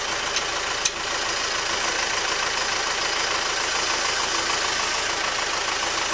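Tractor diesel engine running steadily close by, with a sharp click about a second in; the engine sound cuts off abruptly near the end.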